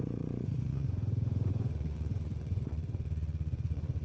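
Royal Enfield Classic 500's single-cylinder engine running steadily under way, heard from the rider's seat. The note softens a little shortly before a second in.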